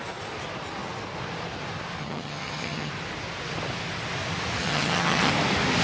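Wind buffeting the microphone over the distant noise of F-16 jet engines. The jet noise swells louder over the last couple of seconds as the jets begin their takeoff roll.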